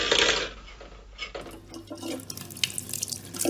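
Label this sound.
metal bowl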